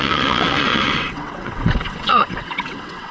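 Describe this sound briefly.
Scuba regulator exhaust bubbles heard underwater.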